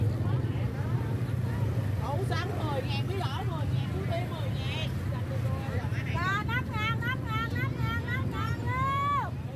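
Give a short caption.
Busy open-air produce market: scattered voices of vendors and shoppers talking over a steady low rumble.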